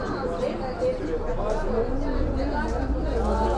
Muzikafe, Ptuj, Slovenia - cafe terrace on a tuesday morning
from a window in a ptuj hostel just over their busy cafe terrace on a hot weekday morning